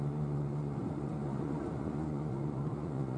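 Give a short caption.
Cabin noise of a Boeing 747-400 on its approach descent: the General Electric CF6-80C2 turbofans and airflow over the wing heard from a seat beside the wing.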